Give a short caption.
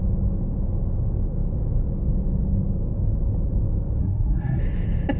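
Steady low rumble of cars, heard from inside a parked car.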